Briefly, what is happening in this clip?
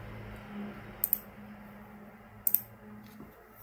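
Typing on a computer keyboard.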